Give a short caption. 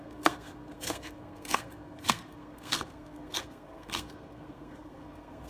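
A wide-bladed kitchen knife chopping kimchi on a plastic cutting board.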